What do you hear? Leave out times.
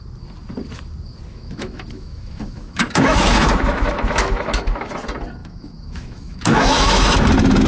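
Simplicity Coronet rear-engine riding mower being started. A few clicks from the controls come first.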